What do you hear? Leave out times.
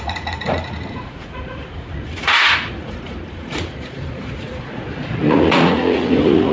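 Kitchenware handled on a tiled counter: a run of light ticks and clinks.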